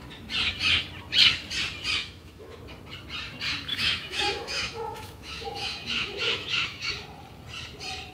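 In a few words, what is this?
bird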